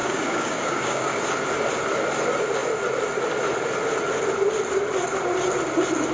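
Match splint chopping machine cutting stacked wood veneer into splints: rapid repeated chopping strokes over a steady machine drone, which drops in pitch near the end.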